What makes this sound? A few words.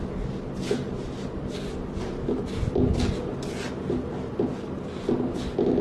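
spatula stirring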